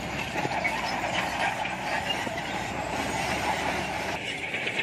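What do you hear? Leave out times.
Shantui SD22 crawler bulldozer running under load, its diesel engine going steadily while the steel tracks squeal and clatter as it moves.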